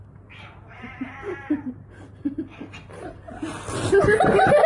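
Person laughing: soft chuckles, then a much louder, rapid run of laughter from about four seconds in.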